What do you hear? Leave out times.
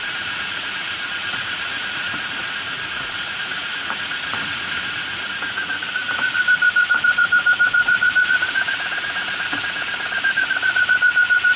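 Glider's audio variometer sounding a steady high tone that slowly rises and falls in pitch, breaking at times into rapid beeps, the signal that the glider is climbing in lift, over a steady hiss of airflow in the cockpit.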